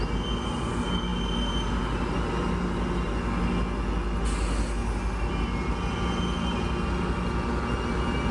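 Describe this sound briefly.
NJ Transit commuter train coaches rolling past at close range: a steady rumble of wheels on rail.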